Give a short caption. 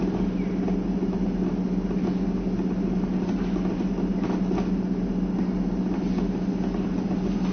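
Water boiling hard in a Midea MG-GP06B 0.6 L mini rice cooker under its glass lid: a steady bubbling rumble with a low hum, broken by scattered faint clicks.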